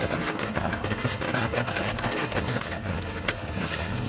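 Automatic car wash spraying water and foam onto a car's windshield and body, heard from inside the cabin: a steady, dense spatter of water over a low rumble.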